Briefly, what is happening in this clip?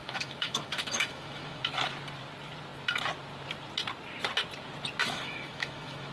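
Metal spoon clinking and scraping against an aluminium cooking pot while chicken pieces are stirred in coconut milk: irregular sharp clinks.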